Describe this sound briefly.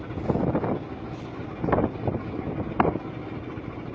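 Steady hum of a ship's engine heard on deck.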